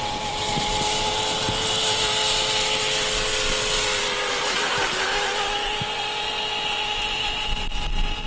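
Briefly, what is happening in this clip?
Electric whine of an RC truck's HobbyWing XeRun sensored brushless motor and gear drivetrain as the truck drives.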